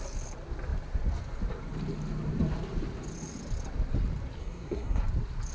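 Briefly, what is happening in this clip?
Wind buffeting the microphone over the low rumble of a small open fishing boat at sea.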